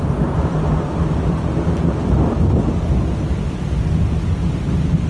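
Thunder rumbling, starting suddenly and swelling to its loudest about halfway through before rolling on.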